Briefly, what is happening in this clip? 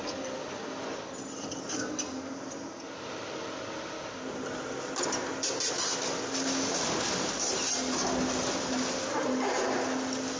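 Volvo EC750E high-reach demolition excavator running with a steady drone while its demolition jaws break into brick and concrete.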